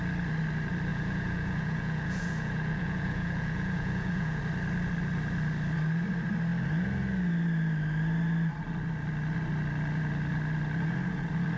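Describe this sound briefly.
Motorbike engine running steadily at low speed, heard close up, its pitch shifting a little as the throttle changes.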